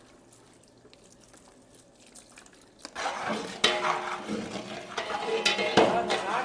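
A long wooden paddle stirring in a large aluminium cooking pot, scraping and churning through the contents from about two and a half seconds in, with a few sharp knocks against the pot.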